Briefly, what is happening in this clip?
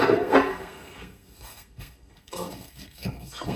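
Fork and knife cutting into a crepe on a ceramic plate: irregular scraping of metal cutlery against the plate.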